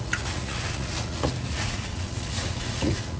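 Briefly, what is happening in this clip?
Close-miked crunching and crackling of a tortilla chip scooping taco salad in a plastic clamshell container, many small crackles over a steady rustle.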